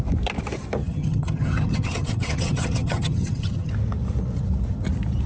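Hand rubbing and handling noises: light scratching and rubbing with many small clicks and taps scattered throughout.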